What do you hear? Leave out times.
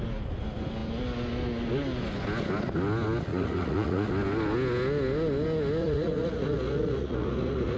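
Racing lawnmower's engine running hard, its pitch wavering quickly up and down as the revs rise and fall while it is driven round the grass track.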